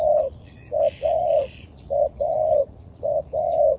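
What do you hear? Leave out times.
Spotted dove cooing.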